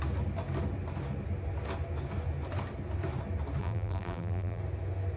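Light, irregular clicks and ticks, about three a second, from small parts being handled inside a stripped-down E900 computerised embroidery machine, over a steady low hum; the clicking stops near the end.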